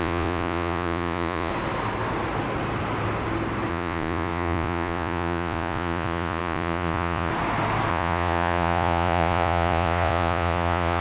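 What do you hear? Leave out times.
Jet engines of a Boeing 767-300BCF freighter at taxi power.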